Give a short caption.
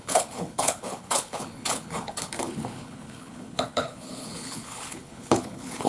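Scissors snipping through a plastic retort pouch of warmed meatballs to open it, with the packaging crinkling as it is handled: a long run of sharp, irregular clicks and rustles.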